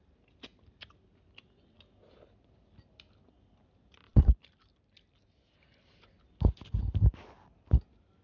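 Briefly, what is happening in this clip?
Close-up eating sounds of a person finishing rice and egg curry by hand from a steel plate: fingers scraping up the curry, wet mouth smacks, finger licking and chewing clicks.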